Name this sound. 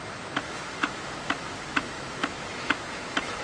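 ticking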